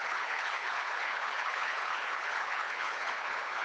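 A congregation applauding steadily after a speaker thanks them.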